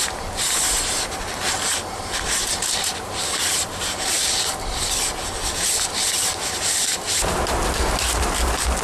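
A knife whittling wood: a run of short, irregular scraping strokes as shavings are cut. A low rumble comes in about three-quarters of the way through.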